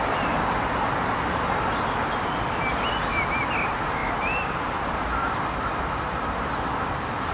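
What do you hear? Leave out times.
Birds chirping again and again in short rising notes over a steady background hiss.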